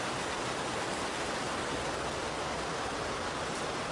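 Shallow mountain stream rushing over rocks: a steady, even hiss with a crackling, static-like quality.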